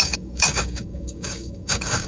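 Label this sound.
food handling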